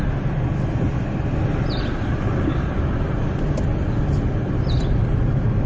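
Steady low rumble of a car running, heard from inside the cabin, with a short high chirp about two seconds in and again about five seconds in.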